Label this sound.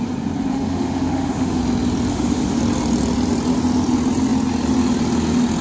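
kart engine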